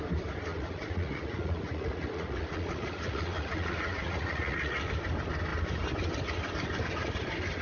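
Passenger train rolling slowly, heard from an open coach door: a steady diesel engine drone and coach rumble, with wheels knocking over rail joints a few times in the first two seconds.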